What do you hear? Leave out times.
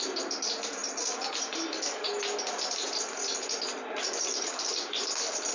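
Hot cooking oil crackling and sizzling in a wok: a steady, dense crackle of fine pops.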